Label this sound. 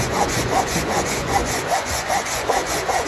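hand saw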